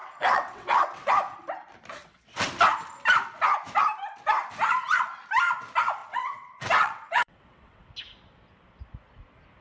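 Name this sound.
dog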